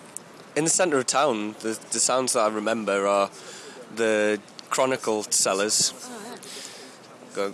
Sonic Memories, interview series. Asking people memories about sound.